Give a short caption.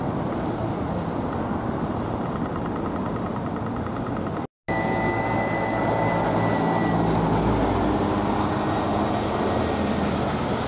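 Traffic on a wet city street: a city bus passes close by.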